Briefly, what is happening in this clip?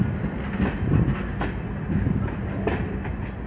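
G22 diesel-electric locomotive sounds a short horn toot from standstill.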